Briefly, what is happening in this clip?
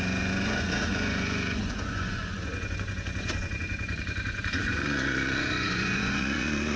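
ATV engine running under throttle, its pitch dropping and climbing as the throttle is worked.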